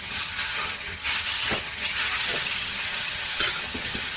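Baingan bharta mixture frying in oil in a steel wok and stirred with a steel spatula: a steady sizzle with occasional scrapes and taps of the spatula on the pan.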